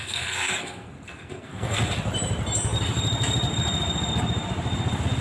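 Motorcycle engine running close by, coming in loud about two seconds in with a rapid, low, even pulsing.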